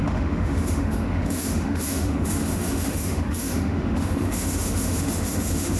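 Nail file rasping across fingernails in short, soft strokes, roughly one or two a second, during a manicure, over a steady low hum.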